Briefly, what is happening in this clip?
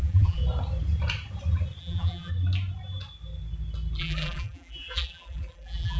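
Close-up eating sounds of fried chicken drumstick.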